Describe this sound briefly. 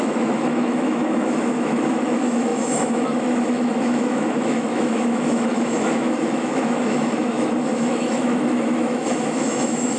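Cabin running noise of a Seoul Subway Line 2 Hyundai Rotem electric train at speed.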